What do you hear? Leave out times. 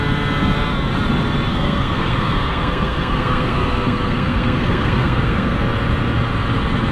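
Motorcycle engine held at high revs at highway speed, a steady drone with a slowly drifting pitch, over heavy wind rush on the microphone.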